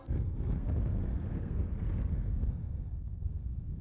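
Wind buffeting the camera's microphone: a loud, low, noisy rumble with no clear tones that starts suddenly just after a laugh and then holds steady.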